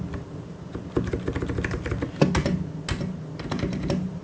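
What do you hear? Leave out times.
Typing on a mechanical keyboard: uneven runs of keystrokes with short pauses between them.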